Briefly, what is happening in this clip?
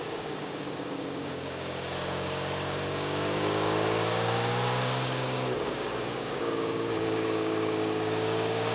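Honda CBX1000's air-cooled inline six through a modified Marving aftermarket exhaust, running loud under way on a climbing road.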